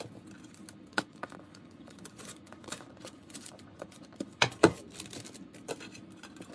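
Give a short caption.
Parchment baking paper crinkling and rustling as it is handled and peeled back from a baked cake, with scattered sharp clicks and taps.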